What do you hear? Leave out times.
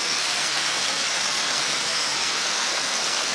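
Floodwater rushing across a road: a loud, steady rush of water that does not change.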